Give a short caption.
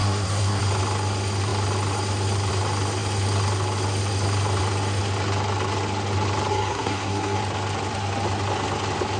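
Myford ML7 lathe running with a steady motor and drive hum while taking a light skim cut along a test bar, made to check for a turning taper after adjusting the bed.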